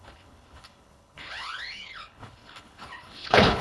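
A brief squeak, under a second long, that rises and falls in pitch about one and a half seconds in. Near the end comes a short, loud rush of noise just before speech begins.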